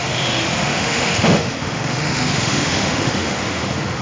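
Truck engine running as it drives past, over a steady noisy background, with one loud bang about one and a half seconds in.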